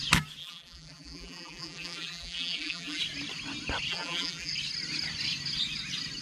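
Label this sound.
air rifle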